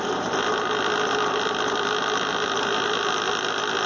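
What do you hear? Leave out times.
Drill press motor running steadily while a tiny drill bit bores into small plastic posts. A higher, grainier sound comes and goes in several stretches as the bit cuts.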